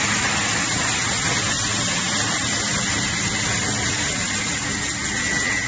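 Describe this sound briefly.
Single-shaft can shredder running.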